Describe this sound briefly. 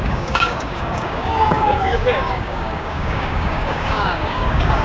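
Voices of players and spectators talking around a baseball field.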